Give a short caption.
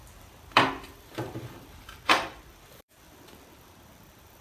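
Dishes set down on a glass-topped table.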